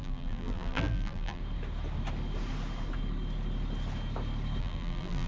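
Sailboat's inboard engine running steadily with a low hum while the boat is motor sailing, with a couple of sharp knocks early on and a faint high beep that repeats evenly throughout.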